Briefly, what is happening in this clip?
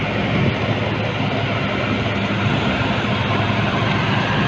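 Heavily loaded cargo truck's diesel engine pulling steadily and hard up a steep uphill bend, a continuous low engine drone mixed with road noise.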